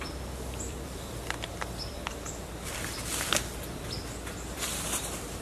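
Short high chirps from a small animal, repeating about once a second, over a low steady hum. A few soft clicks come near the middle, and brief rustles about two and a half and four and a half seconds in.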